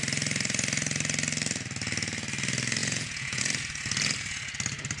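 Small single-cylinder lawn-edger engine fitted to a homemade mini chopper, idling through a makeshift exhaust with a fast, even beat. About three seconds in its speed sags and it runs slower and more unevenly.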